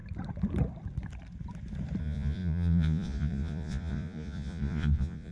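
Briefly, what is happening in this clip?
Muffled underwater sound.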